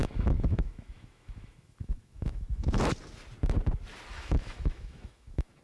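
Loud, irregular thumps and short noisy bursts picked up by a handheld microphone as it is handled and knocked about.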